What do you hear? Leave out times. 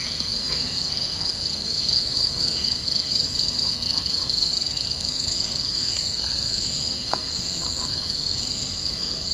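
Insects chirring in chorus.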